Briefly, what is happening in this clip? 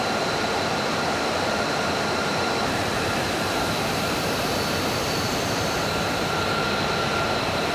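F-35A Lightning II's F135 turbofan engine running at idle during taxi: a steady jet rush with an even, high whine.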